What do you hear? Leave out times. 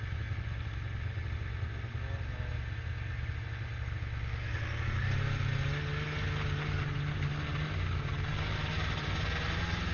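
Ski-Doo snowmobile engine running under way.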